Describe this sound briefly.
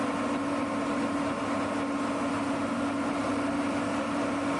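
Engine of a track-mounted GT 6300 slipform machine running steadily at a constant speed, an even hum holding one pitch.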